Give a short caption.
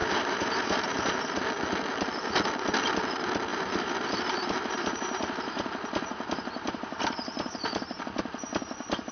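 Engine of a railroad motor car (speeder) running with a dense rapid clatter as it rolls along the track.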